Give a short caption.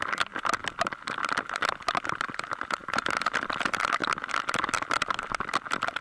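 Heavy rain heard from a moving bicycle: a dense crackle of raindrops striking the camera and its microphone, mixed with wind noise, loud and unbroken throughout.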